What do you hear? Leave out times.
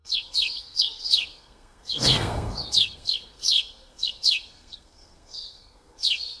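Small birds chirping.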